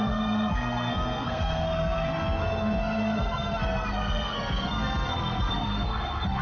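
Several fire truck sirens sounding together in a convoy. Fast yelping sweeps overlap slower rising and falling wails, over a steady low rumble of engines.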